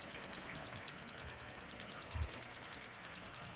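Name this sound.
cricket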